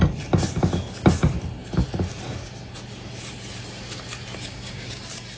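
Crinkling and rustling of a steamed banana-leaf wrapper as hands peel it open, a quick cluster of handling sounds in the first two and a half seconds. After that only a faint steady low hum remains.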